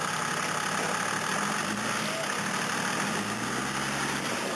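Toyota Land Cruiser 80's engine working under load as the truck crawls up a steep rutted dirt climb, its note rising and falling about two seconds in and again for over a second near the end.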